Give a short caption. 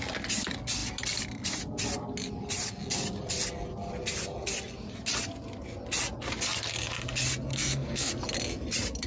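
Aerosol spray can of gloss black paint spraying a brake caliper in many short bursts.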